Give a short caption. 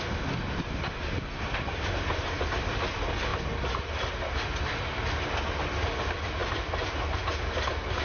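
Freightliner bogie hopper wagons of a long freight train rolling steadily past, wheels clattering over the rail joints in a continuous clickety-clack.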